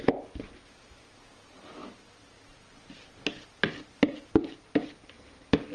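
Sharp knocks of a plastic mixing bowl and wooden spoon against a stainless-steel worktop as crumbly dough is tipped out and scraped free: two near the start, then a run of about seven, two or three a second, from about three seconds in.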